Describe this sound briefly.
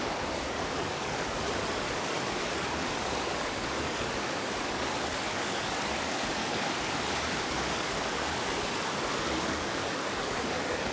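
River water rushing over granite boulders and small cascades: a steady, even rush of water.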